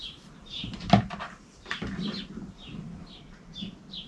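A small bird chirps repeatedly, short high notes about twice a second, over soft rustling of fabric being smoothed on a cutting mat. A single sharp knock sounds about a second in.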